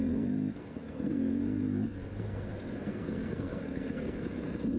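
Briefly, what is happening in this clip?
2018 KTM 300XC's 300 cc two-stroke single-cylinder engine revving hard and falling back over and over as the bike is ridden along a rough trail.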